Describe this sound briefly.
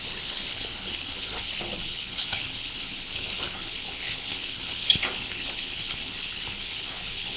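Chickpeas frying in a kadai on a gas stove: a steady sizzling hiss, with a few sharp knocks, the loudest one late on.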